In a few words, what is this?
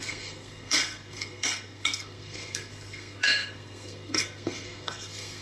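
spoon on glass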